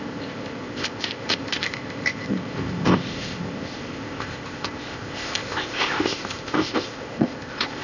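A car's hard plastic underbody panel being handled and pressed into place by hand: scattered clicks, taps and light scrapes of plastic, irregular and of varying strength.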